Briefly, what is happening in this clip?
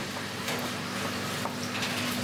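A chef's knife slicing the skin at a plucked partridge's neck on a chopping board, with a few light clicks. Under it runs a steady kitchen hum and a hiss that grows slightly louder.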